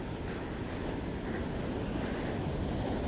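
Steady rush of surf breaking and washing up a sand beach, with wind rumbling on the microphone.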